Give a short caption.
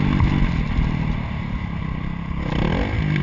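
Honda CRF 250 four-stroke single-cylinder dirt-bike engine revving hard in several bursts, its pitch climbing and falling, easing off between them. Sharp knocks and clatter come from the bike riding over rough dirt.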